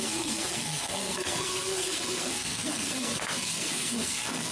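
Chicken and vegetable kebab skewers sizzling on an electric grill plate, a steady hiss.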